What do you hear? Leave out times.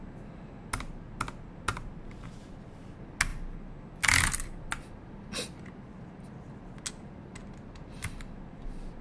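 Typing on a Medicine 60 mechanical keyboard with lubed Zealistotle switches on a PVD brass plate.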